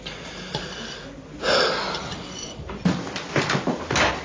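A breathy, hissing exhale, then three short sharp clicks or knocks.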